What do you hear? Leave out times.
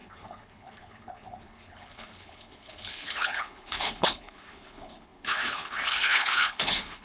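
Small metal hand trowel working wet self-levelling compound: light clinks and short scrapes of the blade on the wet slab and its edges.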